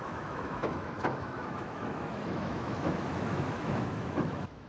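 Southend Pier railway train running along the pier track: a steady rumble with occasional clacks of the wheels over rail joints, cutting off abruptly near the end.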